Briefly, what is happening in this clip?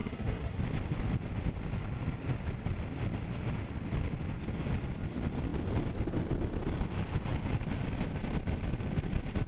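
A Kawasaki Z900 motorcycle on the move, with heavy wind rushing over the microphone and the bike's inline-four engine running steadily underneath.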